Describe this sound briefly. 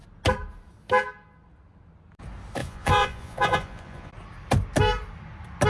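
Horns of many different cars, one after another, each sounded by pressing the steering-wheel horn pad, mostly in one to three short toots.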